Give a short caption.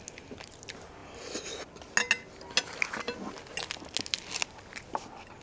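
Eating at a table: forks clicking and scraping on plates, with crunchy biting and chewing, heard as scattered sharp clicks.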